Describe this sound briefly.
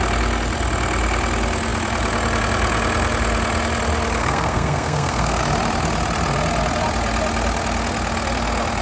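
Modified tractor's exposed diesel engine idling steadily, with a low, even rumble.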